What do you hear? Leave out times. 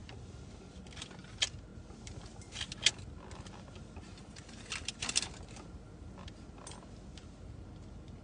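Steady low rumble inside a car, with scattered short clicks and rustles of a phone being handled.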